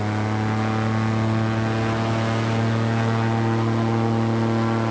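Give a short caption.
Airboat engine and propeller running loud and steady at speed.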